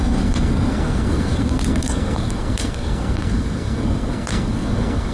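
Fire crackling with about six sharp pops, the loudest about three-quarters of the way through, over a steady hiss of rain.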